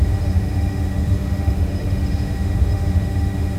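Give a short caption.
Multirotor drone's motors and propellers running steadily: a constant whine of several fixed pitches over a low rumble.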